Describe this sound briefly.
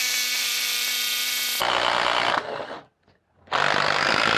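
Cordless impact drivers, a Bosch Freak and a DeWalt DCF850, hammering under load as they bore 1 1/4 inch holes through a wooden post with a spade bit. The sound comes in several separate runs that start and stop abruptly, with brief silent gaps between them.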